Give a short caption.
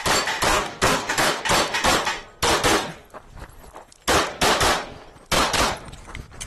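Semi-automatic pistol fired in rapid strings of shots with a few short breaks between them, the steel targets clanging and ringing when hit.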